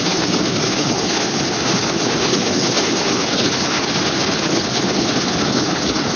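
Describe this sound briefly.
Boeing B-17's four Wright R-1820 Cyclone nine-cylinder radial engines running at low power with propellers turning as the bomber taxis, a loud, steady, even sound throughout.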